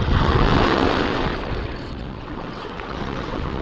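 Wind buffeting the microphone over river water lapping and splashing against a rocky shore, louder in the first second or so and easing after about two seconds.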